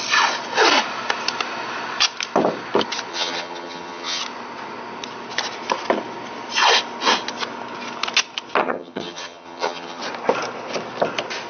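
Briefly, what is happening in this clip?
Painter's masking tape being pulled off the roll, torn and rubbed down by hand onto the back of a plastic car bumper, as irregular sharp rips, crinkles and rubs.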